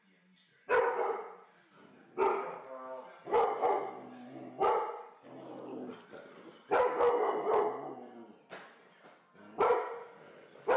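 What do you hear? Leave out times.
A large dog barking loudly and repeatedly, about ten barks in irregular bursts, some of them drawn out longer.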